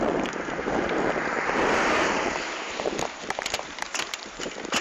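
Wind rushing over the microphone and tyre noise of a bicycle rolling on pavement, with scattered rattling clicks from the camera and bike. The rush swells louder about two seconds in, then eases.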